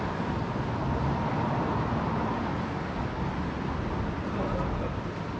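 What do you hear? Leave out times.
Outdoor street ambience: a steady rush of wind on the microphone with traffic noise.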